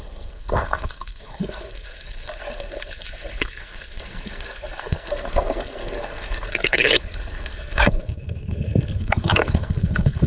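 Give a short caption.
Underwater sound of a freediver's camera: water sloshing and gurgling around it.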